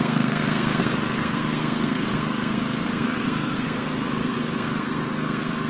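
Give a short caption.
A small motor running steadily with a constant hum that eases off slightly over time.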